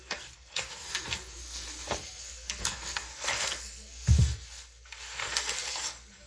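Plastic bags and packaging rustling and crinkling as they are handled, with light knocks, and one dull low thump about four seconds in.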